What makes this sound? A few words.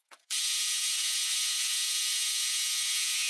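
metal lathe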